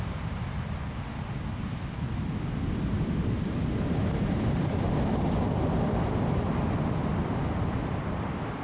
旭海牡丹灣, Mudan Township - At the beach
At the beach, Sound of the waves, wind
Zoom H2n MS+XY